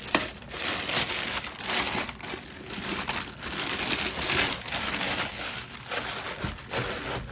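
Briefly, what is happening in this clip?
Clear plastic bag around a robot vacuum crinkling and rustling as the wrapped robot is handled and pulled out.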